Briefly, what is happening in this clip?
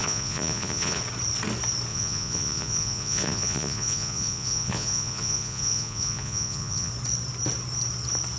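A mass of two-spotted crickets chirping together in a continuous high, pulsing trill.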